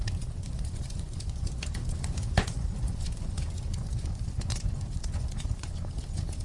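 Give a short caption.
Wood fire crackling.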